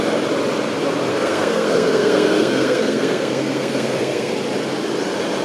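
Steady distant engine hum, slightly louder around the middle.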